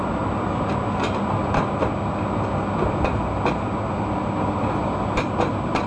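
Gas cooking-stove burner running with a steady rushing hiss, with a few scattered light clicks.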